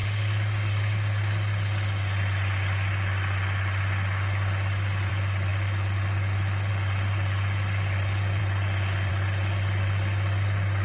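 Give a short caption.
White 4-270 Field Boss articulated four-wheel-drive tractor's 270-horsepower diesel engine running steadily under load while pulling a vertical tillage tool: a loud, even, low drone.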